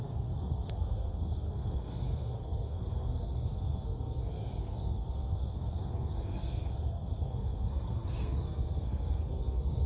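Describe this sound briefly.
Lakeside dawn ambience: a steady high insect trill over a low rumble.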